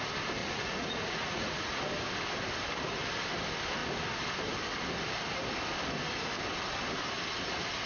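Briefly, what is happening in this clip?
A Liberty ship's triple-expansion steam engine running under way, heard close up in the engine room as a loud, steady wash of mechanical and steam noise.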